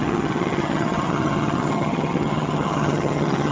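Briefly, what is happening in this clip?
The gasoline engine of a Woodland Mills HM126 portable bandsaw mill running steadily.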